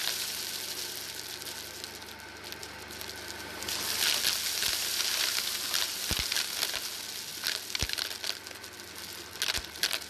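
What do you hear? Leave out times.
Shark DuoClean Lift-Away upright vacuum running and sucking up crunchy granules and beads from a mat: a steady motor hum broken by several bursts of crackling, with single sharp ticks of debris hitting the head between them.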